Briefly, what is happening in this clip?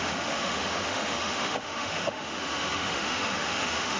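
Heritage passenger train rolling along the track, heard from its rear cab: steady wheel-on-rail running noise with a few scattered clicks, some in close pairs.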